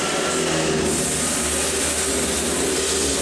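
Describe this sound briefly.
Chevrolet Cruze touring race car's engine running at low speed as the car rolls down the pit lane, drawing nearer.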